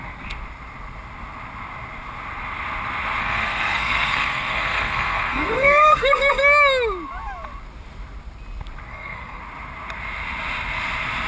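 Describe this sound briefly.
Steady rush of airflow buffeting a helmet-mounted camera microphone on a paraglider in flight.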